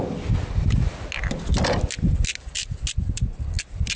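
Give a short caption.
Hand-twisted spice grinder grinding seasoning onto meat.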